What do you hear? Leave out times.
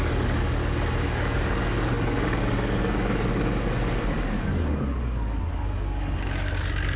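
Small engine running on a dynamometer at about 7,000 rpm.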